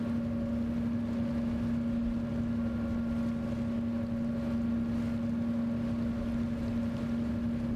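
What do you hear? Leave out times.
Small car ferry under way: a steady engine hum with water rushing along the hull and wind on the microphone.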